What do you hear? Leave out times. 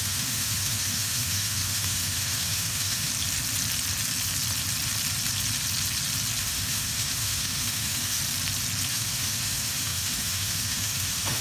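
Two steaks sizzling steadily as they sear in hot fat in a skillet.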